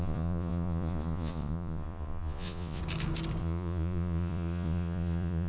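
Scattered clicks and rattles of a lure and hooks as a hooked white bass is handled and unhooked, over a steady low rumble. About three seconds in, a steady low hum joins and holds.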